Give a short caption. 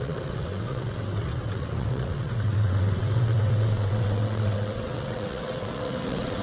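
Diesel engine of a Kubota compact track loader running as the machine moves across gravel.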